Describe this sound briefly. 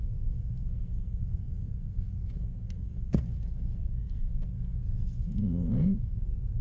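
A steady low mechanical rumble runs throughout.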